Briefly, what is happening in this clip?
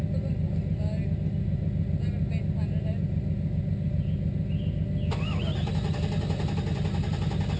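Jeep CJ engine cranking over on the starter with a steady, even pulsing, not catching.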